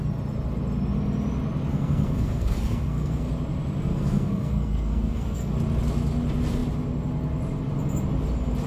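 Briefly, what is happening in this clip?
Interior of a 2002 MAN NG313 articulated bus under way: the MAN D2866 LUH24 diesel and its ZF 5HP-592 automatic gearbox running, the engine note and a gearbox whine rising and falling as it changes gear. Short knocks and rattles from the body come through now and then.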